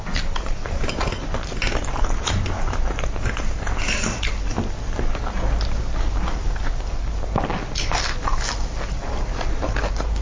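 A person chewing food close to a clip-on microphone: irregular wet mouth clicks and smacks, with a few louder clicks about eight seconds in and a sharp one near the end.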